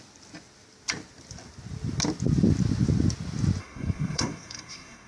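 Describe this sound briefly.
Kitchen knife striking a plastic cutting board as king mackerel fillet is cut into pieces.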